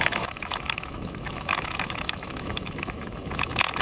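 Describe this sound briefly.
Wind rushing over a GoPro clamped to a mountain bike's front suspension fork, mixed with the 29-inch front tyre rolling and rattling over a dirt trail.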